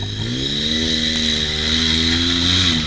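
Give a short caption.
Polaris RZR side-by-side's engine heard from inside the cab.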